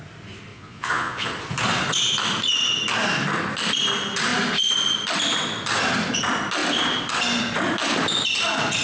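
Table tennis ball knocking off the bats and bouncing on the table in a fast, continuous rally that starts about half a second in. It is attack against lobbing defence: one player drives the ball while the other sends back high balls from far behind the table.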